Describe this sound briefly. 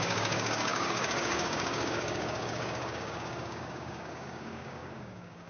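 A small SUV driving past close by.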